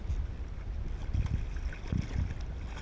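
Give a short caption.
Water splashing and sloshing against a boat hull as a hooked sailfish thrashes at the surface alongside, with a few dull knocks.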